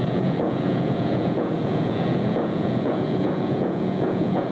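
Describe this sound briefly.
Black/death metal band playing live: heavily distorted electric guitars with bass and drums in a dense, unbroken wall of sound.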